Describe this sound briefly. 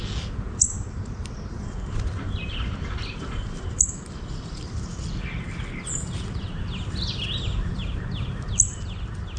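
Wild birds calling: a mix of chirps and short rapid trills.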